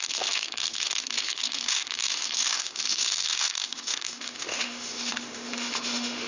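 A trading-card pack's plastic wrapper being torn open and crinkled between the fingers: a dense run of crackles for about four seconds, easing to softer rustling as the cards are handled.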